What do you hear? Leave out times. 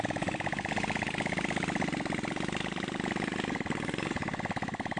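A few faint clicks.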